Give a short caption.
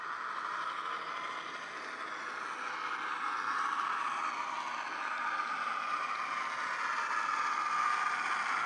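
Model Australian P Class diesel locomotive's DCC sound decoder playing diesel engine running sound through a small bass-enhanced speaker, with a slowly shifting pitch. It grows steadily louder as the loco approaches, with the rattle of the wagons running on the track.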